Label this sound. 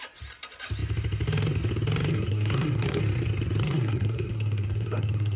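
dirt bike engine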